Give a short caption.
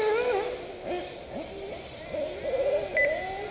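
Several 1/8-scale nitro buggy engines racing, their high whining pitch rising and falling again and again as the throttle is opened and closed through the corners.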